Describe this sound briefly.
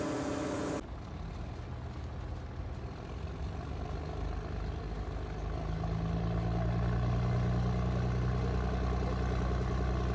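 Gravel pouring off a loading conveyor onto a heaped barge load: a steady hiss of falling stones over a steady machine hum.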